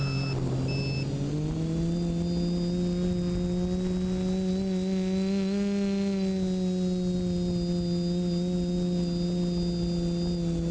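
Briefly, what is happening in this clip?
TBS Discovery quadcopter's four brushless motors and propellers humming steadily, heard from on board.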